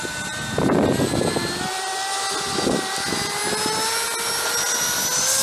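Electric ducted fan of a 70 mm model jet whining as it spools up for takeoff, its pitch climbing slowly and steadily. Wind buffets the microphone about half a second in.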